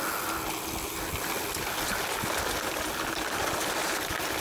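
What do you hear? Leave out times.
Mountain bike riding over a rutted dirt trail: wind buffeting the microphone and tyres rolling on dirt, with scattered sharp clicks and rattles.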